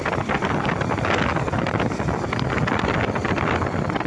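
Wind buffeting the microphone of a moving motorcycle, a steady rushing noise over the bike's engine and tyre noise.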